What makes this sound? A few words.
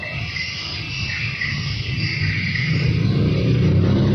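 vehicle engine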